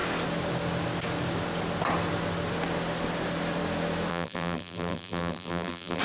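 Steady low shop hum with a couple of isolated sharp clicks. Then, from about four and a half seconds in, a quick run of short metallic clicks from a ratchet wrench turning a bolt on the turbocharger plumbing.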